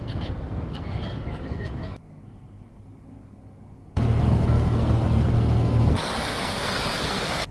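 Ambient recordings cut together in hard edits: gulls calling over background noise for about two seconds, then a quieter stretch of room-like noise, then a loud low rumble of traffic for about two seconds, then a steady hiss that cuts off just before the end.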